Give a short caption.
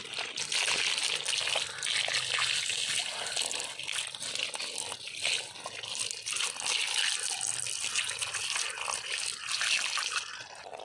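Water splashing and trickling as hands pour water over a turmeric-coated cow head and rub it clean.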